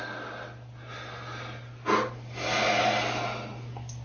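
A man breathing hard while holding a flexing pose: a short sharp breath about two seconds in, then a longer exhale, over a steady low hum.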